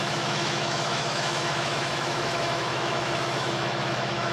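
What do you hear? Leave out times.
Diesel freight locomotives running, a loud steady drone with several held engine tones over a wide rumble of train noise.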